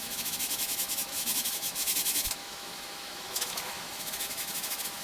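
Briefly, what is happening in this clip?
Gloved hands rubbing over an epoxy-wetted fibre-cloth layup, smoothing it flat.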